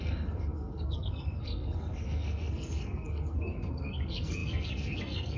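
Small songbirds calling and singing in short, faint chirps and quick runs of notes, over a steady low background rumble.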